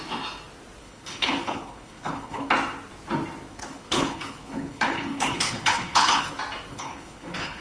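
Metal parts knocking, clicking and sliding as a bearing and ball screw are worked into place on the aluminium rails of a CNC router table. It comes as a string of irregular knocks and short scrapes, busiest in the middle.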